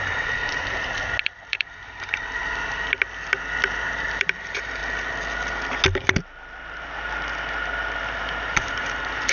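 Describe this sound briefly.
Underwater sound picked up by a GoPro in its waterproof housing as it hangs on a fishing line: a steady muffled hiss and a high hum.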